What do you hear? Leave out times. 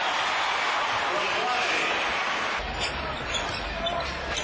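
Game sound from an arena: a basketball dribbled on the hardwood court.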